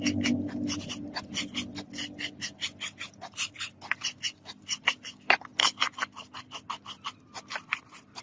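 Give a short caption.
Red scouring pad scrubbing a greasy cast-metal part in a tray of dirty liquid.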